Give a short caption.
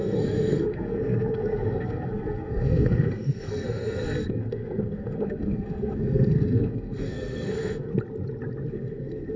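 Scuba diver breathing through a regulator, heard underwater.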